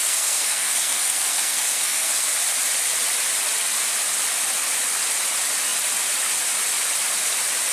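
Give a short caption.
Steady rushing of flowing river water, an even hiss strongest in the high range that never changes.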